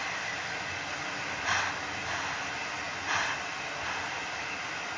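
C11 190 steam locomotive double-headed with a C10, starting a train slowly under a steady hiss of steam, with two heavy exhaust chuffs about a second and a half apart.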